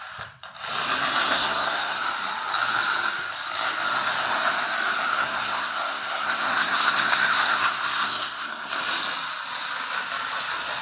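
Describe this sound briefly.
Plastic toy tractor and trailer pushed along a concrete floor: its plastic wheels and mechanism give a steady rattling whir that breaks off briefly a few times.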